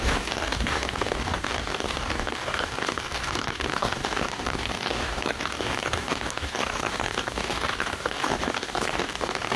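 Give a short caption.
Steady rain pattering on an umbrella overhead, a dense, even tapping of many drops, recorded binaurally.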